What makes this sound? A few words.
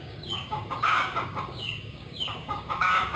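chicken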